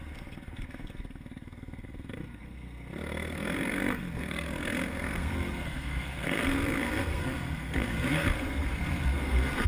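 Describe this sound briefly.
KTM 350 SX-F's single-cylinder four-stroke engine revving up and down as the motocross bike is ridden around a dirt track, with knocks and clatter over the bumps.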